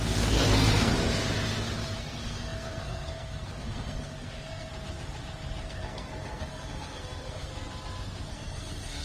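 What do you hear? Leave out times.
Road traffic on a wet road.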